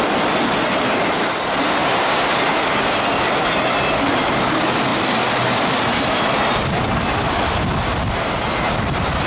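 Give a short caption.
Freight train of autorack cars passing close by at speed: a steady rumble of steel wheels on rail, with the repeated clickety-clack of wheels crossing rail joints.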